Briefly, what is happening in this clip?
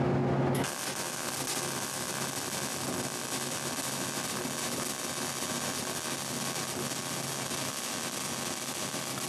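MIG welding arc crackling steadily as two forward-and-back weave beads are run along an outside corner joint of 1/8-inch hot-rolled steel.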